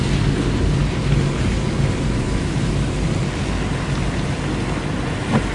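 Steady road and engine noise of a moving car heard from inside the cabin, a low rumble with hiss, with rain on the car.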